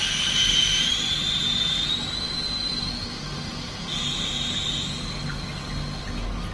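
Toilet cistern's float-ball fill valve refilling the tank: rushing water with a whistle that rises in pitch over a few seconds and then fades, and a brief higher whistle about four seconds in. With its rubber valve washer turned over, the valve nears full without a gurgling resonance.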